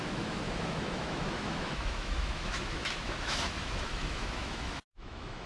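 Wind noise on the microphone outdoors: a steady rushing hiss with a low rumble and a few faint rustles. It cuts out for an instant about four and a half seconds in, then resumes.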